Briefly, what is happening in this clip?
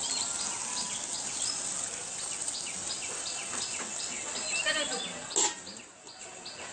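Small birds chirping over and over outdoors, over the low steady hiss of curry simmering in a steel kadai.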